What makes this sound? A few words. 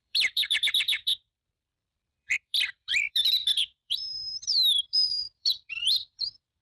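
thrush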